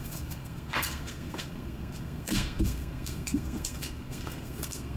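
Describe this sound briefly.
Sparse light clicks and taps, with three sharper knocks spread through, over a faint steady low hum.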